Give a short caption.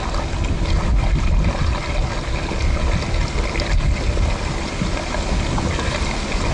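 Water trickling and lapping.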